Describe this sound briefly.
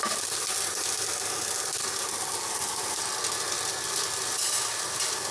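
Wooden spatula stirring and scraping whole shallots, garlic, chillies and coriander and cumin seeds as they dry-roast in a nonstick wok, over a steady faint hiss from the hot pan. A few sharp clicks and knocks of the spatula and ingredients against the pan.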